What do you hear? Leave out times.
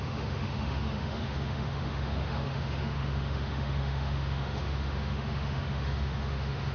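Outrigger boat's engine running steadily under way, a constant low hum, with wind and water rushing past.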